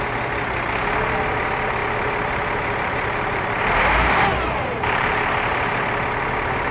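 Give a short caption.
The crane truck's Cat 3126 diesel engine running steadily while driving the crane's hydraulics as the boom raises and extends.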